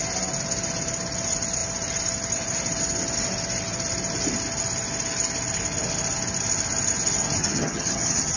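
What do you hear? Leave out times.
Richpeace automatic furniture sewing machine running, its gantry sewing head stitching through a large padded head-bed panel: a steady fast mechanical chatter with a thin high whine.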